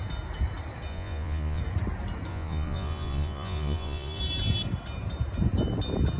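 Railroad grade-crossing bell ringing in rapid, even strokes as the crossing activates. A low rumble underneath grows louder from about six seconds in as the freight train approaches.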